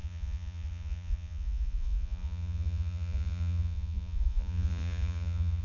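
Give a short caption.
Volvo 940 turbo's four-cylinder petrol engine running, heard from inside the cabin.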